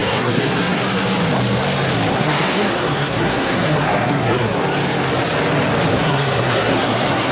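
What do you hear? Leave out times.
A pack of dirt-track stock cars racing, their engines running hard together. Several engine notes overlap and rise and fall as the cars go into and out of the turns.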